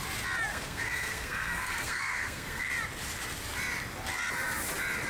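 A flock of house crows cawing, many harsh calls overlapping one after another.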